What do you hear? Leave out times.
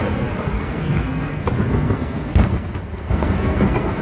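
Aerial firework shells bursting.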